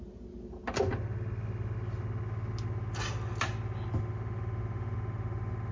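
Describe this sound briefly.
Keurig single-cup coffee brewer: a few light clicks of its brew button.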